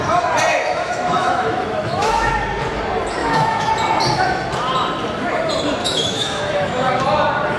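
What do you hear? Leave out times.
Basketball dribbling and bouncing on a hardwood gym floor during live play, with many short knocks, under overlapping shouts and talk from players and spectators echoing in a large gym.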